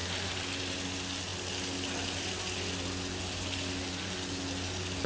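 Water from a garden hose pouring and splashing onto a wet handmade carpet, a steady hiss over a constant low machine hum. A single sharp click just before the end.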